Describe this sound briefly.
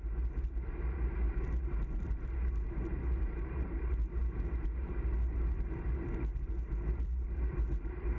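Steady low wind rumble on the handlebar-mounted camera's microphone as a road bike rolls along asphalt, with a constant hum of tyre and drivetrain noise underneath.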